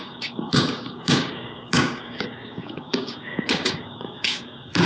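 Basketball bouncing on concrete: a string of about ten sharp, uneven bounces, the loudest right at the start and shortly before the end.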